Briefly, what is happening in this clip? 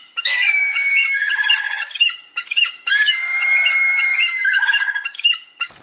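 A string of animal calls: a long stretch of dense, noisy chattering.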